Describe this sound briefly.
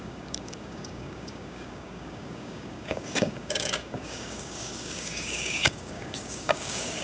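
Handling noises of a small pewter pendant and its metal ball chain clinking in the fingers, with a paper card rustling as it is moved on the table.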